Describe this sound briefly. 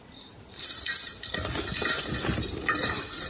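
Hands tossing cut radish pieces in a stainless steel bowl: the pieces clatter, clink and scrape against the metal.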